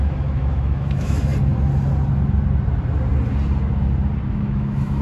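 Steady low engine-like hum, unchanging, with no distinct clicks or tool sounds.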